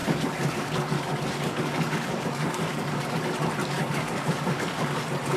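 Whirlpool direct-drive top-load washer agitating a tub of water: steady churning and sloshing of the water with a low hum underneath.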